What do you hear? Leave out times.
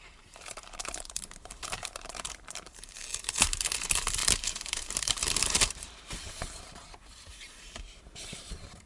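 Paper rustling, page flicks and small taps as a pad of journaling paper is flipped through and its sheets are handled.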